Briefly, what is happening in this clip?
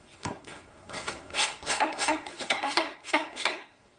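Hand-sanding the flattened end of a half-inch copper pipe with an abrasive, smoothing the edges and burrs off the metal.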